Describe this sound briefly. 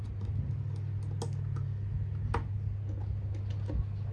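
Small plastic building bricks clicking as they are handled and snapped together, with irregular sharp clicks.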